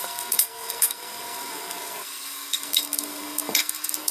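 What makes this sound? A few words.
outboard carburetor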